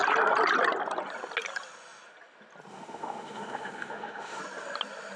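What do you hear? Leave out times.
A scuba diver breathing through a regulator underwater.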